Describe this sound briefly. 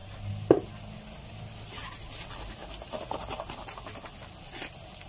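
Diced zucchini and mushrooms sizzling quietly in a nonstick skillet over low heat, stirred with a plastic spatula. A few sharp knocks of the spatula on the pan.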